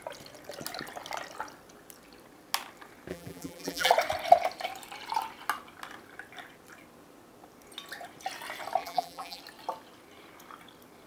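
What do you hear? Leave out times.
Clicks and rustling as a plastic bottle of sikhye is handled.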